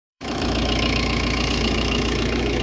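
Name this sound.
car engine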